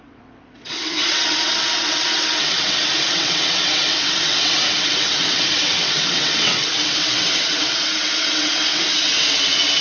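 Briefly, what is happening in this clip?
Cordless drill boring a starter hole through the wall for a jigsaw cut.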